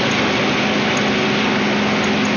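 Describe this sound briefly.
Small rice milling plant running: a loud, steady mechanical din of motor-driven hullers, belt pulleys and grain screens working together.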